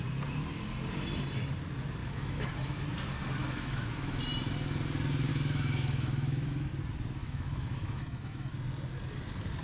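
Street traffic: motorcycle and car engines running and passing close by, a steady low rumble that is loudest around the middle, with a brief high tone near the end.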